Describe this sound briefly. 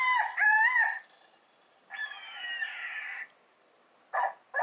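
A sound-making toy ball plays recorded animal calls.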